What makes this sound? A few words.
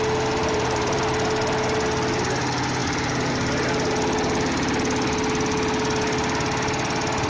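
air blower engine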